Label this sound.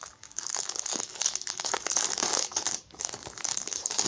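foil wrapper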